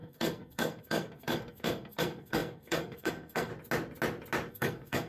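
A mallet tapping steadily on the top of a brand-new mower-deck spindle, about three blows a second, each with a short metallic ring. The blows drive the shaft down through its bearings and spacer into the deck's spindle housing, and the new spindle goes in tight.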